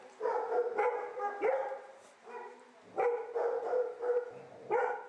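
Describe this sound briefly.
Dog barking repeatedly in a kennel, about seven sharp barks.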